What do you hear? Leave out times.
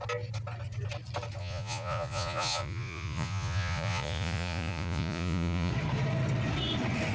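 Scattered metal clicks and taps as hand tools work on the bearing and shaft nut of a 14-inch cut-off saw's armature housing, over a steady low hum.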